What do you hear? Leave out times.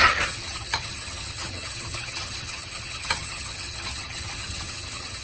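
LEGO Great Ball Contraption module running: its motors drive the chain lift and rotating platform with a steady whir.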